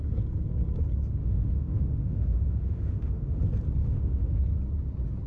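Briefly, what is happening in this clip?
Steady low road and engine rumble of a moving car, heard from inside the cabin.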